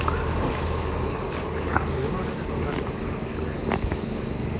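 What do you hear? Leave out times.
Outdoor ambience of insects buzzing and chirping over a steady low rumble, with a few light clicks.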